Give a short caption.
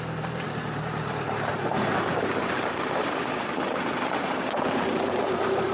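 Mitsubishi Outlander SUV driving past on a gravel dirt track: its engine runs low and steady while the tyres crunch and pop on the gravel.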